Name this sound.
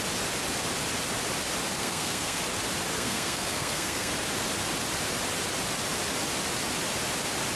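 static hiss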